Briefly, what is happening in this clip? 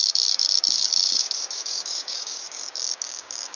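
Male two-spotted cicada (Auritibicen bihamatus) singing with its tymbals: a loud, high, buzzing drone in long unbroken phrases.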